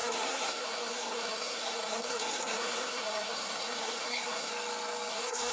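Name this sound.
belt sander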